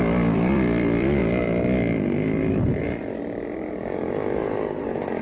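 Yamaha RX two-stroke single-cylinder motorcycle engines revving up and down under throttle. The sound is quieter from about two and a half seconds in, then a bike revs close again near the end.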